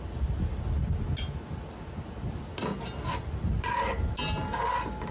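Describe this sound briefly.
Wire spider skimmer clinking and tapping against a ceramic plate and the rim of a metal pot while scooping fried onions out of oil: a string of sharp clinks, several with a short ringing tone, over a low steady rumble.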